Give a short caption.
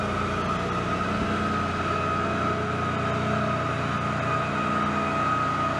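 The 2010 Dodge Ram 5500's 6.7-litre inline-six turbo diesel runs steadily, driving the PTO hydraulic pump for the Terex Hi-Ranger boom as the bucket is raised and swung. A steady high whine sits over the engine's low drone.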